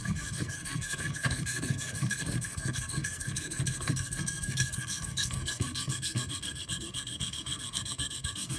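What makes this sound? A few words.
whetstone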